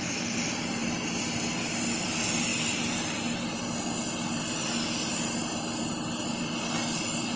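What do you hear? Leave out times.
Paint spray gun hissing steadily as it sprays, over a constant mechanical hum.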